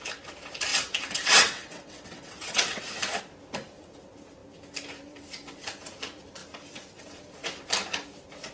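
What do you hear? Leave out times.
Scattered, irregular soft clicks, taps and rustles, over a faint steady hum.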